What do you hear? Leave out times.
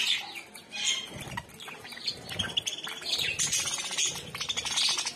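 A flock of budgerigars chirping and chattering, many high calls overlapping without a break.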